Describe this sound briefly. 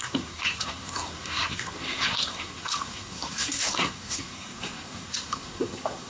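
Close-up chewing of crispy fried pig head, with many small mouth clicks and smacks.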